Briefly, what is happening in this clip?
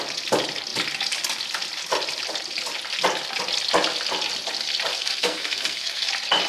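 Fish steaks deep-frying in hot oil in a wok: a steady high sizzle with frequent irregular crackling pops.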